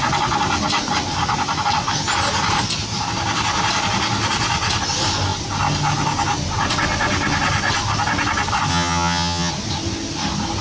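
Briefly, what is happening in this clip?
Graphite pencil scratching on paper in quick, repeated shading strokes. The rhythmic hiss pauses briefly between runs of strokes.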